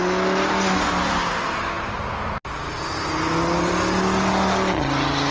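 2018 Audi RS3's turbocharged 2.5-litre five-cylinder engine, fitted with a 4-inch turbo inlet, accelerating hard past, its note rising. The clip cuts about two and a half seconds in to a second pass, where the note rises again and then drops suddenly near the end.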